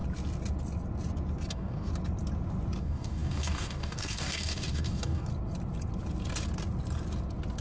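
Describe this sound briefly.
Steady low rumble inside a stationary car, with scattered crinkles of a paper food wrapper and crunchy bites into a tortilla wrap.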